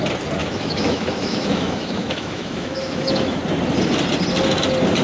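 Birds chirping outdoors: scattered short high chirps and a few brief lower notes, growing busier and louder near the end.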